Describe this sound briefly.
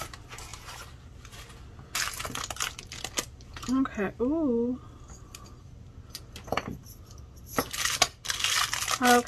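Thin plastic packaging crinkling and rustling as it is handled, in many short irregular bursts.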